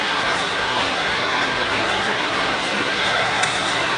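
Steady rushing background noise, with faint light clicks of a washer and nut being fitted by hand onto a steel U-bolt.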